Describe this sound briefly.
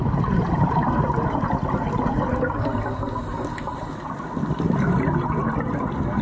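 Scuba diver breathing through a regulator, heard underwater.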